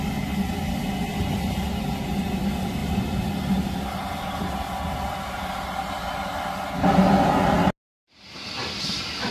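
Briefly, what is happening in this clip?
Steam hissing steadily from Lancashire & Yorkshire Railway 0-6-0 locomotive No. 957 as it is turned on a turntable.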